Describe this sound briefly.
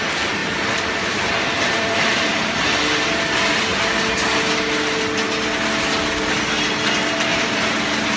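Horizontal hydraulic baler and its feed conveyor running, a steady mechanical noise with a machine hum.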